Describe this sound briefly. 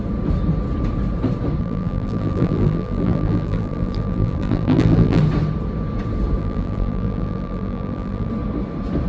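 SEPTA electric commuter train running along the track, heard from the cab: a steady rumble of wheels on rail under a thin steady high hum.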